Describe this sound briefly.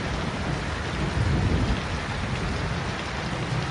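Steady rain falling on leaves and a wet paved yard, with a few brief low rumbles.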